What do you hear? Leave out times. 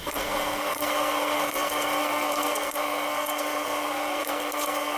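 Kitchen knife chopping a tomato on a ceramic plate, the blade knocking the plate in sharp clicks at irregular intervals.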